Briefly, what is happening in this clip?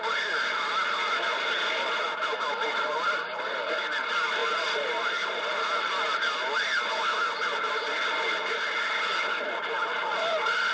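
Galaxy CB radio's speaker receiving distant skip: several voices talking over one another, garbled by static, with steady whistling tones beneath.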